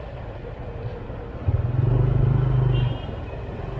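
Motor vehicle engine and road noise while driving through town streets: a steady low rumble, with a louder engine hum for about a second and a half from just before two seconds in.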